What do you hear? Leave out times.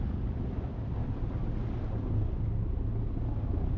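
Motorboat under way at sea: a steady engine hum under water rushing past the hull, with wind buffeting the microphone.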